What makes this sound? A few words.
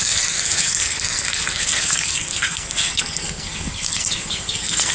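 pouring water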